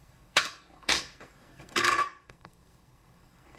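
Three sharp knocks of hard objects being handled close to the microphone, starting about half a second in, the last a short clatter.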